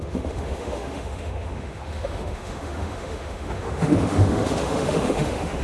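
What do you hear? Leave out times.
Seawater splashing and washing against shoreline rocks as a hooked fish is brought in close.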